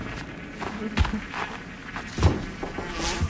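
Bees buzzing, a steady low hum from the film's soundtrack, with a few soft, brief knocks in it.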